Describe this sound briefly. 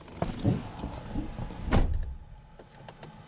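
Pickup truck door opening and the driver climbing in with knocks and rustles.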